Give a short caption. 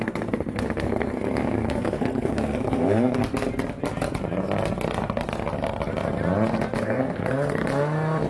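Rally car engine being blipped as the car pulls away slowly.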